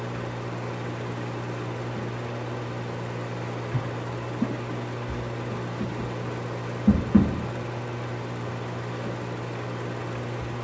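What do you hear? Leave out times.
Film projector running with a steady motor-and-fan hum. A few short knocks break in late on, the loudest two in quick succession.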